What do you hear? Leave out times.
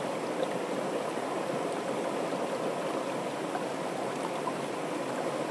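Small, fast-flowing stream rushing steadily through a shallow, rippling channel: a continuous burble with scattered small splashes.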